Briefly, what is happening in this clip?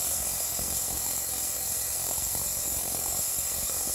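Spark-gap Tesla coil running steadily: a loud, continuous buzz from the firing spark gap with the crackle of small purple streamers off the toroid.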